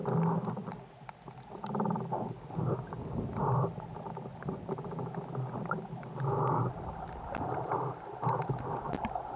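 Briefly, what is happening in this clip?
Muffled underwater sound heard through a camera's waterproof housing. Water swirls and sloshes against the case in irregular surges, with scattered sharp clicks.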